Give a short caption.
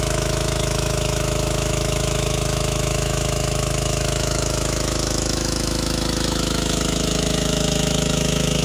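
Engine-driven water pump running steadily, pumping out the puddle.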